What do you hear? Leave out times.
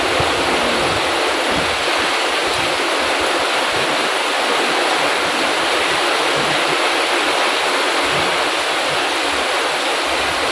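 Heavy rain pouring steadily onto leafy garden plants and a wet paved path, an even hiss at constant loudness.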